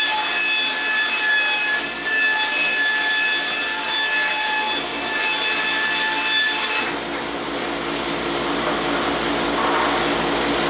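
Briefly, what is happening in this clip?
Hitachi CB75F resaw bandsaw with a 3-inch, 1-tooth-per-inch blade ripping rough-sawn white oak boards, with a steady machine whine under a dust collector's rush.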